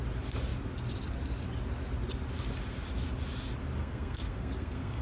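Pencil scratching faintly across paper in short strokes, with a few light ticks of the pencil point, over a low steady room hum.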